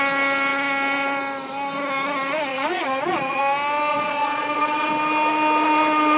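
QD Pioneer 26 gas engine of an RC speedboat running at speed across the water, a steady high-pitched buzz. Its pitch wavers up and down a few times around three seconds in.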